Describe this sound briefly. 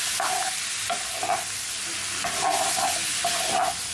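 Chicken wings sizzling in hot oil in a nonstick pan while a wooden spoon stirs them, scraping and knocking against the pan many times.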